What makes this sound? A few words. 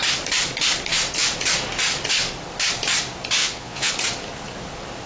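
spray bottle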